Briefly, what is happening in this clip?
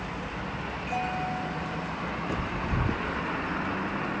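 Steady vehicle and traffic noise in a parking lot.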